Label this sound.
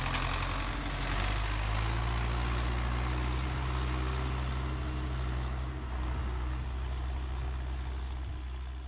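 tractor engine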